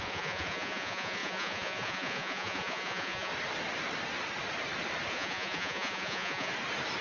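Steady rushing of a muddy river in flood, swollen by heavy rain.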